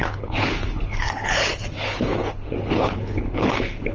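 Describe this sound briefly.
Close-miked crunching and chewing of a mouthful of crispy fried chili pieces and seeds (fried perilla, flax and pumpkin seeds), a dense, unbroken run of crisp crackles.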